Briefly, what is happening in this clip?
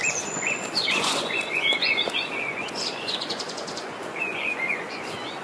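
Small songbirds chirping and trilling in short phrases over a steady outdoor hiss of wind.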